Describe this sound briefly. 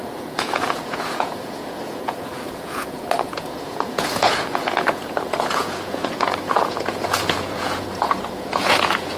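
Hands squeezing and mixing milk-soaked bread in a disposable aluminium foil pan.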